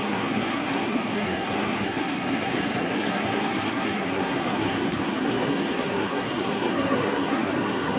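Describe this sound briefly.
Blaw-Knox asphalt paver's diesel engine running steadily while the machine is paving, a loud continuous drone with a low hum.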